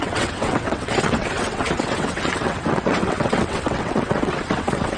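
Burger patties sizzling on a grill rack over a wood campfire, with the fire crackling: a steady dense crackle full of small pops.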